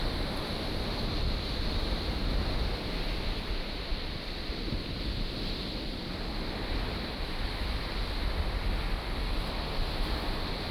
Traffic Sound, Sound of the waves, The weather is very hot